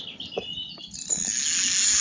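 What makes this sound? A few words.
bird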